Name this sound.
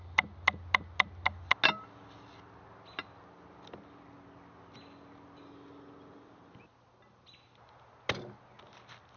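food preparation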